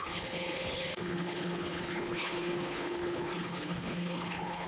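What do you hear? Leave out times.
Electric motor driving the hydraulic oil pump of a shearing machine, running steadily with a hum after a star-delta start.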